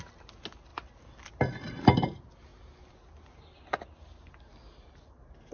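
A worn cast-iron brake disc set down on paving, clanking twice with a metallic ring about one and a half seconds in. Lighter handling clicks and knocks come before and after.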